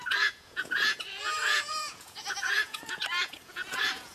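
A flock of helmeted guineafowl calls harshly over and over, a chunk of call about every half second, with one longer wavering call about one and a half seconds in. The flock is agitated as it turns on a newly introduced guinea.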